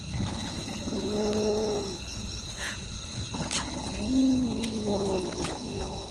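Domestic cat giving two drawn-out low yowls of about a second each, the first about a second in and the second about four and a half seconds in, over a steady chirring of crickets.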